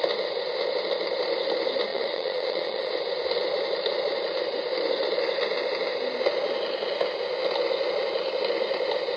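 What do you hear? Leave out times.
Rain falling steadily, an even hiss of many drops with no let-up.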